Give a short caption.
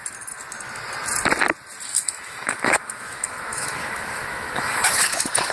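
Small dog playing with a plush ball on carpet.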